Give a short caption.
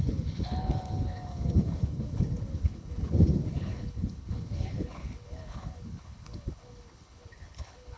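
Hoofbeats of a horse cantering on a sand arena.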